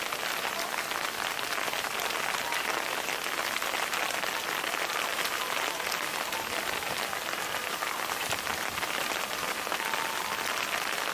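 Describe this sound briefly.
Steady rain falling, many small drop ticks pattering over an even hiss.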